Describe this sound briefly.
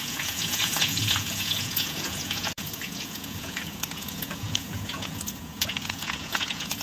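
Hot oil sizzling and crackling steadily as curry leaves, slices of dried coconut (copra) and garlic cloves deep-fry in a wire strainer dipped in the pan.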